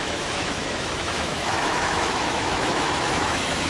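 KAMAZ rally truck's diesel engine running as the truck drives past close by. The sound swells as it comes nearest, about one and a half seconds in, and eases again near the end.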